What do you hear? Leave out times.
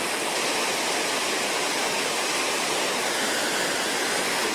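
Water pouring over a mill-dam spillway and crashing into whitewater at its foot: a steady rushing.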